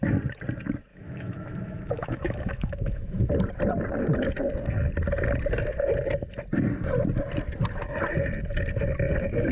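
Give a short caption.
Muffled underwater noise picked up through an action camera's housing.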